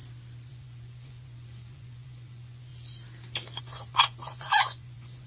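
Sequins rattling and clicking in a clear plastic stacking sequin container as it is handled. The first seconds are quiet; about three seconds in come a run of sharp clicks and short rattles, with one louder click near the end.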